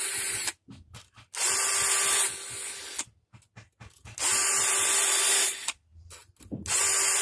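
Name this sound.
drill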